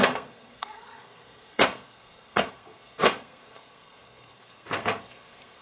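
A metal spoon knocked against the rim of a plastic mixing bucket, about six sharp separate knocks spread over a few seconds, the last two close together near the end, shaking cream off into the soap batter.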